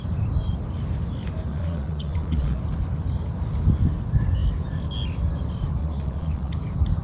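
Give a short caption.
Insects droning in one steady high note, with scattered short chirps, over an uneven low rumble.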